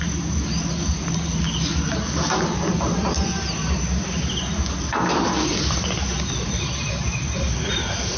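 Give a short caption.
Insects chirring steadily at a high pitch.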